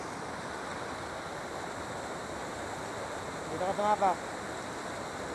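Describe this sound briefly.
Steady rushing of river water pouring over a concrete weir, a strong current.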